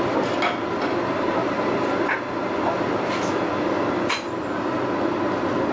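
Sparse light clicks and clinks of utensils against crockery, about half a dozen, the sharpest about four seconds in, over a steady background hum.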